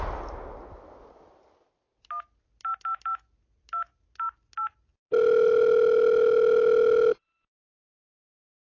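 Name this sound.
telephone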